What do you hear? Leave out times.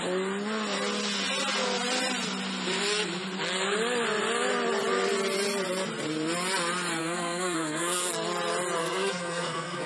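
Autocross cars racing on a dirt track, their engines revving hard, the pitch climbing and dropping again and again as they accelerate and shift gear.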